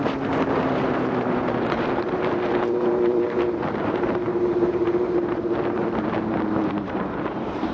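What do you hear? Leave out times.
A vehicle engine running steadily under heavy wind noise on the microphone, its pitch shifting slightly up and down.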